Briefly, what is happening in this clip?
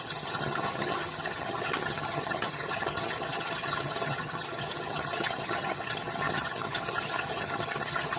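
Steady bubbling hiss of a pot simmering on an open wood fire, with a few sharp clicks.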